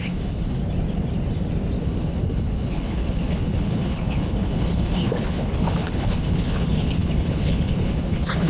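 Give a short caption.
Small birds chirping faintly over a steady low rumble of outdoor noise.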